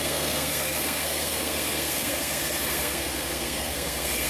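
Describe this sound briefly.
A large vertical band sawmill running steadily while its blade cuts lengthwise through a wooden slab, with the steady low hum of the mill's drive under the noise of the cut.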